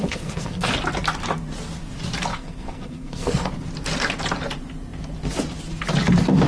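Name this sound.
buzz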